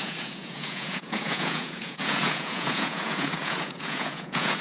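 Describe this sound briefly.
Aluminium foil crinkling and crumpling as it is handled and folded by hand into a parcel: a dense, uneven run of small crackles.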